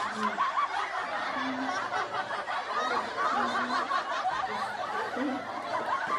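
Several people laughing and giggling together without a break.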